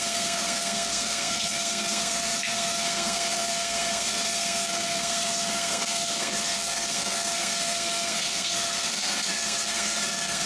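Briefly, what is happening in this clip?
A CNC mill's flood coolant pump running, with coolant streaming from the flexible nozzles and splashing inside the enclosure: a steady rush of liquid over an unchanging hum.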